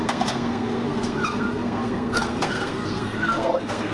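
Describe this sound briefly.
An engine running steadily.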